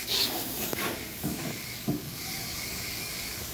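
Water spraying from a garden hose's trigger nozzle onto a window air conditioner's coil and casing to wash it out: a steady hiss with a few knocks and splashes.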